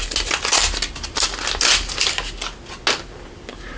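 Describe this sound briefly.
Foil wrapper of a 1989 Upper Deck baseball card pack being torn open and crinkled by hand.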